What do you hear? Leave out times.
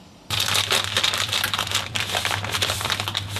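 Daikon radish grated on a metal grater.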